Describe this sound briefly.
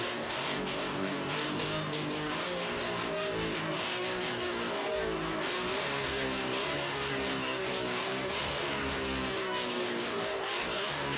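1972 Ski-Doo Blizzard 797 race sled's 797 cc two-stroke engine running loud, revved up and down again and again.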